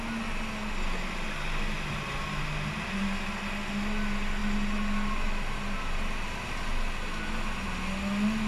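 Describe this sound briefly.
Cat 930K wheel loader's diesel engine running.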